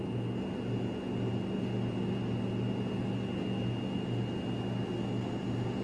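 A steady machine hum, low and gently pulsing, with a thin high-pitched tone held above it and a soft hiss.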